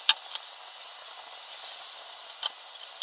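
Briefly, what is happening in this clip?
Scattered light clicks and taps as a plastic quadcopter is handled and turned over on a wooden table, over a steady hiss.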